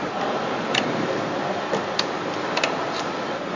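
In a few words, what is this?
assembly line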